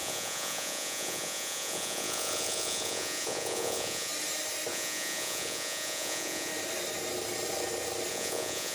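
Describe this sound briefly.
Electric hand mixer running steadily, its beaters whirring through eggs and sugar in a glass measuring cup. The mixture is being beaten until it turns pale and thick and the sugar no longer feels grainy.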